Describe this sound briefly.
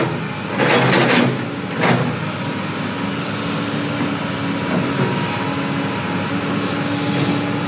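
Excavator bucket striking and crushing a chunk of concrete over the machine's steady engine hum.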